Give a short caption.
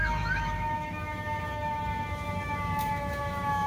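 Emergency vehicle sirens.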